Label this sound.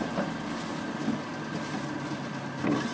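vehicle engine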